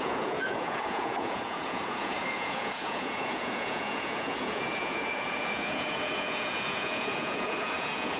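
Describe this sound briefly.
A Korail Line 1 ten-car electric commuter train running past along the platform.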